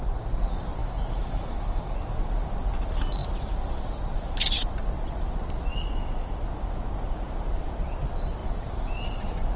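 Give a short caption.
Marsh ambience.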